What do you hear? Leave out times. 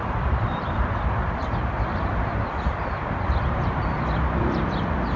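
Toyota 3UR-FE 5.7-litre V8 idling steadily under an open hood, with faint bird chirps high above it.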